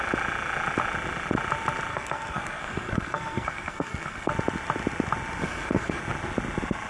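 Blizzard wind blowing steadily over the microphone, with irregular sharp clicks and knocks about two or three a second, the loudest about one and a half seconds in and near the end. A faint steady tone runs through the middle.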